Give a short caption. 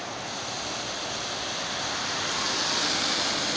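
City street traffic: steady road noise from passing vehicles.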